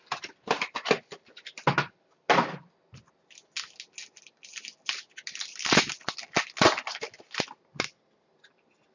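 Foil trading-card pack crinkling and being torn open by hand: irregular crackles and sharp clicks, densest about five to seven seconds in.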